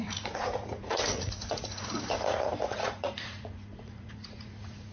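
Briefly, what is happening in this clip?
Hard plastic toy figures being picked up, set down and knocked against a wooden floor, a scatter of light clicks and taps.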